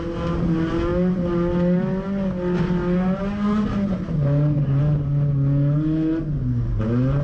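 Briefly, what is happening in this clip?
Volvo drift car's engine heard from inside the cabin, revving up and down repeatedly through a drifting lap.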